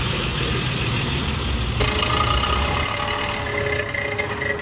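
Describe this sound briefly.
Classic cars driving slowly past one after another, their engines running with a low rumble.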